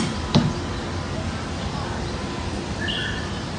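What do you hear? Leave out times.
Steady outdoor background noise with several short bird calls.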